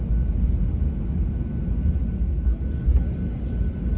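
Steady low engine and road rumble inside a moving airport ramp bus, with a faint steady high-pitched whine running through it.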